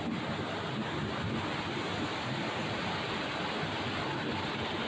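Heavy thunderstorm downpour: rain pouring as a steady, even hiss, with one short sharp click just before the end.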